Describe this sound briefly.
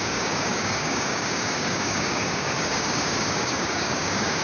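A swollen, muddy river in flood rushing past in a steady, loud wash of water noise.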